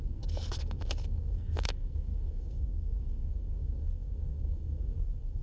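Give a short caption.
Steady low road and engine rumble of a car being driven, heard inside the cabin.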